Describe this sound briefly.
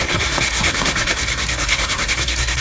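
A small wooden model part rubbed back and forth by hand on a sheet of sandpaper, in rapid, even strokes.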